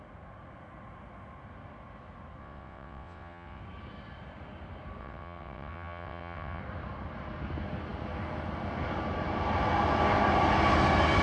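Union Pacific diesel-electric locomotives leading a freight train on approach: a low engine rumble that grows steadily louder as they draw near, with the engines' pitched drone coming up strongly in the last couple of seconds.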